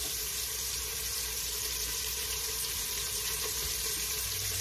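Pieces of beef pot roast sizzling steadily as they sear in an Instant Pot's stainless steel inner pot.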